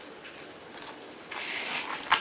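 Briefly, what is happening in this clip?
Bagged comic books being handled: a few light taps.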